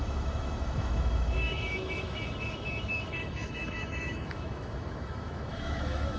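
Convoy of heavy armoured trucks driving past with a low engine rumble. About one and a half seconds in, a horn sounds for around two and a half seconds.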